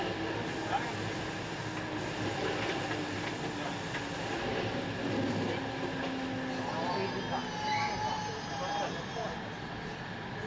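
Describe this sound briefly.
Cabin noise of a JR West 221 series electric train slowing for a station stop: steady wheel-on-rail running noise under a drive whine that falls slowly in pitch as the train decelerates.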